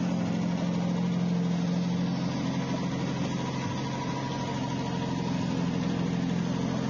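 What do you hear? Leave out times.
Stainless-steel soybean dehulling machine running under a steady motor hum.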